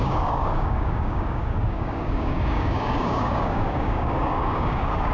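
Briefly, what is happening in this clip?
Wind rumbling on the microphone of a moving bicycle, over steady road noise from freeway traffic just beyond the fence.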